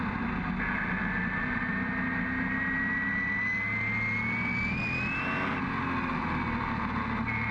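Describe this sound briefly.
Lola T70 Spyder's V8 engine running hard, heard onboard. Its high whine climbs in pitch with the revs several times and drops back at each gear change.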